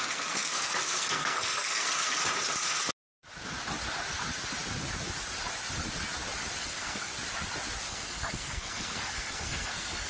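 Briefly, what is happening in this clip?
Heavy rain and hail pelting down, a steady rush broken by frequent sharp taps of hailstones striking.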